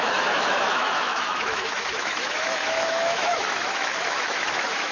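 Audience applauding, steady, dense clapping throughout.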